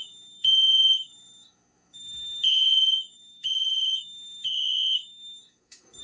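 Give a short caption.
Fire alarm horns (System Sensor SpectrAlert horn strobes) sounding the temporal code-3 evacuation pattern after a manual pull station was pulled on a Simplex 4004 fire alarm system.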